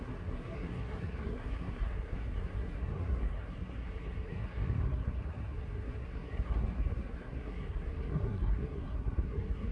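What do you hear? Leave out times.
Steady low rumble of a car being driven, its engine and tyres on the road.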